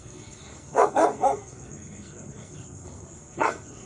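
A dog barking: three quick barks about a second in, then a single bark near the end, over a steady high insect drone.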